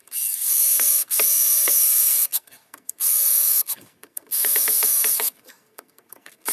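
Cordless drill driving #10 × 1¾-inch screws into a wooden gate post to fasten a latch bracket. The motor runs in five short bursts, each spinning up quickly to a steady whine, with brief pauses between.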